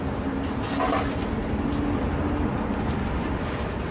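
A dove cooing in a low, drawn-out series of notes, with a short knock about a second in.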